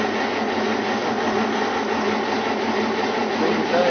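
Grey Ferguson tractor engine running at a steady speed, an even hum with no change in pitch.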